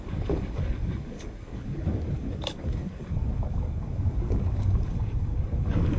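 Wind buffeting the microphone over open water aboard a small fishing boat, a steady low rumble, with a couple of small clicks or knocks about one and a half and two and a half seconds in.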